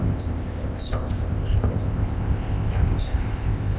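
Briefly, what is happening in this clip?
City street ambience.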